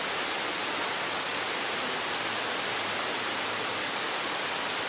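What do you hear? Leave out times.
Steady rain falling in a forest: an even, unbroken hiss of many drops.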